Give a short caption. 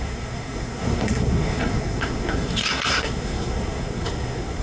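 Light clicks and taps from handling a small miniature bed frame and paper on a cutting mat.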